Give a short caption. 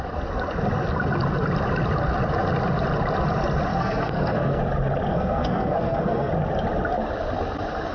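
Underwater sound of scuba diving.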